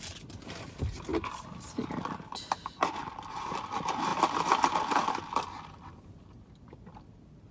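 Plastic iced-coffee cup, straw and ice being handled: a busy rustling and clattering that grows louder in the middle and stops about five and a half seconds in.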